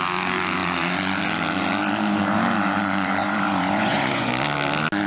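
250cc MX2 motocross bike engines running hard on the track, their pitch rising and falling as riders get on and off the throttle through corners and jumps. The sound breaks off for a moment about five seconds in, then carries on.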